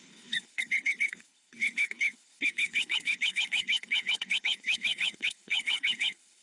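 Young osprey food-begging from the nest: runs of rapid, high, whistled chirps, about five a second, starting about half a second in with short breaks between the runs.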